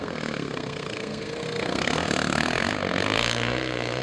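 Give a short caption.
Motocross dirt bikes racing, their engines revving up and down with gliding pitch. The sound swells louder several times as bikes pass close.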